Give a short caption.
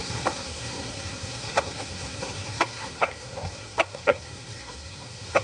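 Rooster clucking: a string of short clucks, several coming in close pairs.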